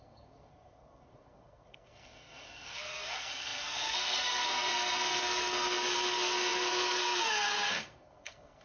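Cordless drill-driver driving a wood screw into a wooden wall board. The motor winds up from about one and a half seconds in, holds a steady high whine, dips slightly in pitch and stops abruptly about seven and a half seconds in, followed by a single click.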